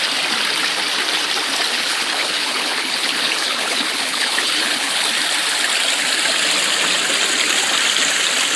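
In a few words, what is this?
stream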